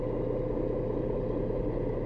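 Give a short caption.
Boat motor running steadily, heard underwater: a constant low hum with a steady whine above it.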